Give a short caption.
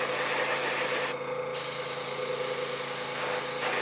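Paasche double-action airbrush spraying a light coat of weathering paint in a steady hiss.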